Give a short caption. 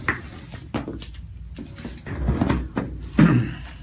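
Handling noise from a patient being positioned on a chiropractic table: rustling of hands, hair and the paper-covered headrest, with a few soft knocks.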